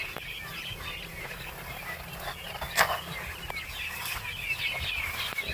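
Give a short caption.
A dense chorus of small birds chirping continuously over a low rumble.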